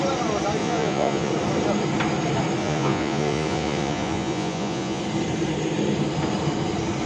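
Rotating-drum puffed-rice (muri) roasting machine running with a steady mechanical rumble and hum, puffed rice tumbling out through the mesh sieve at its outlet.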